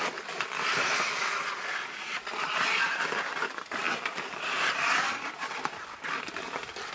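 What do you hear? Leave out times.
Ice skates scraping and carving over rink ice, with hockey sticks and the puck clacking sharply against the ice and each other many times.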